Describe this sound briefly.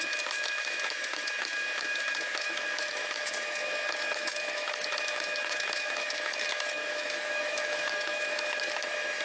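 Hand wrench clicking and metal clinks as a car's front lower control arm is unbolted and worked loose, over a steady high hum. The clicks come in quick irregular runs.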